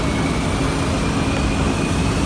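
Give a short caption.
Steady street traffic noise with a few light clicks of a plastic headlight housing and lens being handled.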